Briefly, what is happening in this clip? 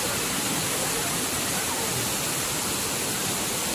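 Steady rushing of a waterfall pouring down rock ledges, an even white-water noise without breaks.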